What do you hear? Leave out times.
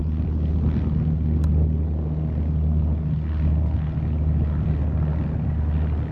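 Cessna 172G's six-cylinder engine and propeller at takeoff power as the plane rolls down the runway, lifts off and climbs away: a steady, even drone.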